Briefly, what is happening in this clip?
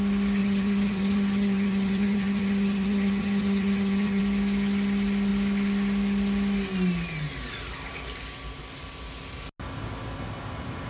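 Matsuura H-Plus horizontal machining center spindle running with a tool loaded.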